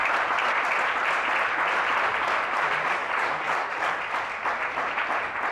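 Audience applauding, a dense steady clapping that eases off slightly toward the end.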